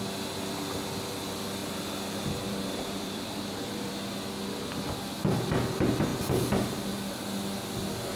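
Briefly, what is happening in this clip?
Steady hum of running shop machinery.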